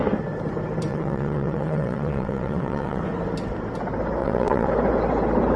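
Helicopter flying overhead, its rotor and engine running steadily. The sound grows louder from about three and a half seconds in.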